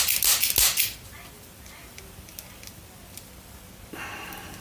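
Stainless Ruger Security-Six revolver dry-fired double action in quick succession: the hammer snaps and the cylinder clicks round about three times a second, stopping a little over half a second in. This is a test of the action after fitting lighter hammer and trigger springs. Faint handling rustle follows near the end.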